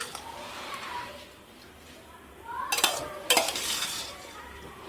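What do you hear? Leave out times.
A metal spoon scraping soaked rice off a steel plate into a pot of boiling broth, with clinks of metal on metal and stirring in the pot.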